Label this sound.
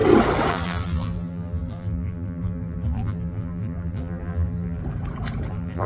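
water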